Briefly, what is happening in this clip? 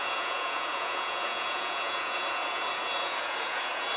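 Handheld electric air pump running steadily, blowing air into a vinyl inflatable chair. The sound is an even rushing whir with thin high whines from the motor, and it does not change in level.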